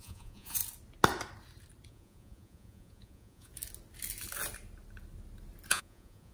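Small plastic objects handled by hand: a sharp plastic click about a second in, a soft rustle around four seconds, and another sharp click near the end.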